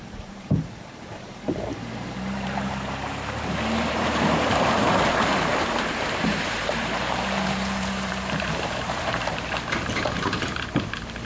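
An engine starts running with a low steady hum about one and a half seconds in, after a single click. A rushing noise swells over it in the middle and then fades.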